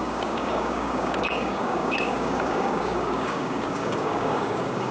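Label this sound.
footsteps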